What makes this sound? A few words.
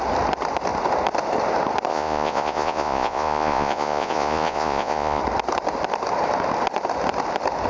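fireworks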